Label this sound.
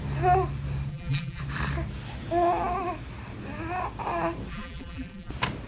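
baby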